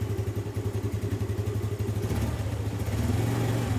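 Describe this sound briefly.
SYM Jet Power 125 scooter's single-cylinder engine running steadily.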